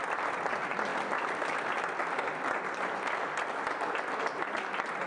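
Audience applauding: a steady wash of many hands clapping.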